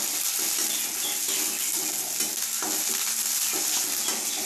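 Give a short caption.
Sliced onions sizzling in hot oil in a steel kadai, stirred and scraped around the pan with a spatula.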